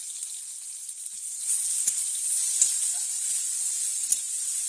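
Chopped onion sizzling in hot oil in a metal kadai, with a metal spatula stirring and knocking sharply against the pan three times.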